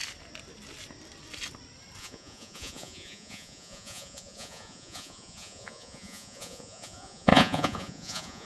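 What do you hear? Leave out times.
Two loud wooden clatters of old boards on a building site.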